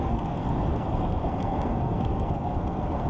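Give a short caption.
Riding noise from a bicycle on an asphalt cycle path: wind rushing over the microphone and tyre rumble.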